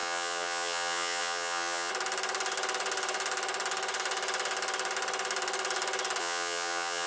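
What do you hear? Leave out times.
Cine film projector running: a steady mechanical whir from its motor and film transport, with several fixed tones that never change.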